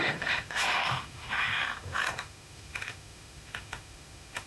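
Paper rustling as the pages of a small oracle-deck guidebook are handled and turned, soft rustles in the first couple of seconds, then a few light clicks and taps.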